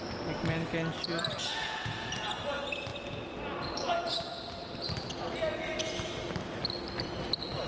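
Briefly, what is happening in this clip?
Live basketball play in a gym: a basketball bouncing on a hardwood court, with players' voices calling out, all echoing in a large hall.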